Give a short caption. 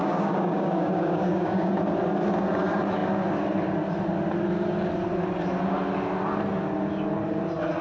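A pack of Peugeot 208 race cars driving past on a circuit, several engines overlapping, each rising in pitch under acceleration and dropping back at gear changes.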